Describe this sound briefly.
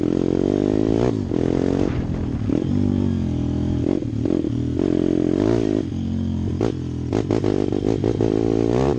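Pit bike's small single-cylinder engine running hard, its pitch rising and falling over and over as the throttle is worked through the track's turns. Frequent knocks and rattles sound from the bike bouncing over rough dirt.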